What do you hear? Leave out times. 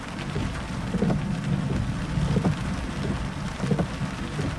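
Heavy rain drumming on a car's roof and windshield in a thunderstorm: a continuous patter of drops hitting, each sharp, over a steady low rumble.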